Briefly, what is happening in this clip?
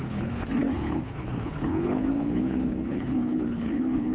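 Racing engine running hard, its pitch rising and falling again and again as it accelerates and backs off.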